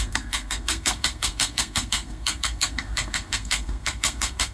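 Rapid light clicking taps, about six a second with short pauses, from a hand-held kitchen sieve being tapped to dust powder over the cream.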